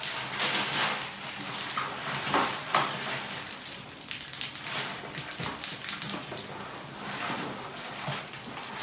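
Many mice moving about on a plastic bucket trap and its ramp: irregular scratching, scrabbling and small taps, a few louder ones about a second and two and a half seconds in.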